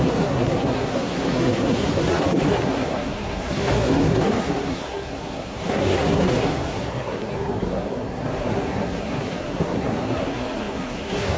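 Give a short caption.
Wind buffeting the microphone over a choppy sea, with waves washing and slapping.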